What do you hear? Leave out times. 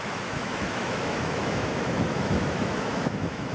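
Ocean surf breaking and washing up a sandy beach, a steady sound of waves, with wind buffeting the microphone.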